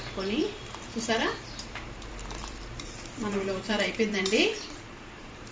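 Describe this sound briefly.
Steel ladle stirring thick ulava charu (horse gram soup) in a stainless steel pot, with light clinks and scrapes of metal on metal. A voice talks in short snatches over it and is the loudest sound.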